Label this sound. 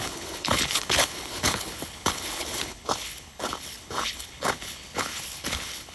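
footsteps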